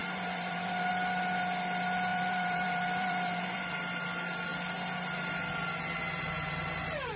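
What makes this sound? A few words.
electric drill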